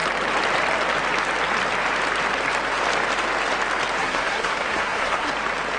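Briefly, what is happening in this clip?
Audience applauding steadily.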